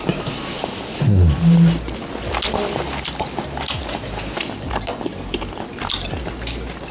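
A person chewing a mouthful of rice cake soup with soft chewy rice cakes, picked up close on a clip-on microphone, with sharp wet mouth clicks and smacks every second or so. About one and a half seconds in comes a short low hum from the eater.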